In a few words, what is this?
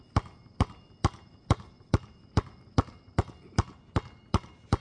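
basketball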